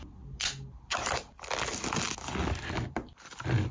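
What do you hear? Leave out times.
Clear plastic wrapping crinkling as it is pulled off, in two longer rustling stretches, broken by sharp clicks and knocks of small metal objects set down on a wooden tabletop.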